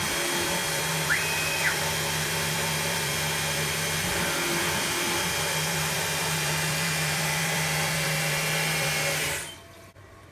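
Benchtop CNC mill (G0704 conversion) cutting an aluminium part with an end mill: steady spindle whine and cutting noise with a steady hum that dips briefly twice. The sound cuts off abruptly near the end.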